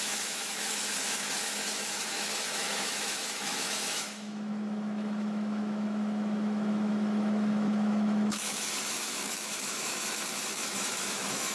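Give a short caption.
Electric arc welding on a steel truck frame rail: the arc hisses and crackles in a run of separate beads, about five.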